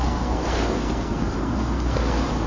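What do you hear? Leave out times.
Steady low rumble of distant road traffic.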